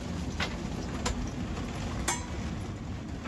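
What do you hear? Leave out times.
Steady low rumble of storm wind around a sailboat.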